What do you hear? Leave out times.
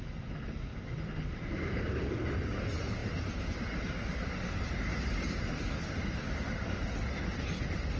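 Freight train's container and steel-coil platform wagons rolling past: a steady rumble of wheels on rail with repeated clicks over the rail joints.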